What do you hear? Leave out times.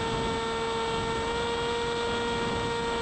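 Brushless electric motor (Emax 2805 2800kv) spinning a small APC 5x5E propeller, a steady high whine heard from on board the flying wing, with wind rushing over the camera.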